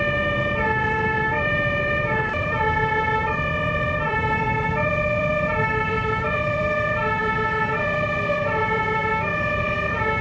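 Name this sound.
siren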